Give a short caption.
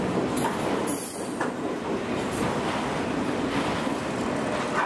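Freight train of autorack cars rolling steadily past, a continuous rumble of steel wheels on rail with repeated clicks as the wheels cross the rail joints and crossing.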